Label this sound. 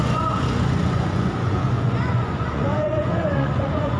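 crowd voices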